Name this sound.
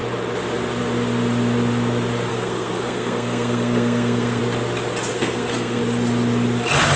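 overlock machine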